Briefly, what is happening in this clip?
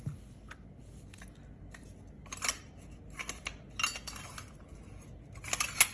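Metal Zippo lighter cases clinking and tapping against each other and the mat as they are set down and picked up. There are scattered light clicks.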